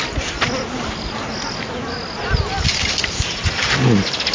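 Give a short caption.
Hands working soil and vegetation: scattered clicks and snaps.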